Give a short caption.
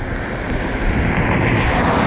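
Boeing 787-9 jet engines at takeoff power on the runway.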